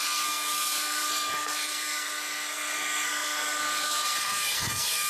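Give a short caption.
Hair dryer blowing steadily with a high whine, aimed at a tent's fabric to dry it out.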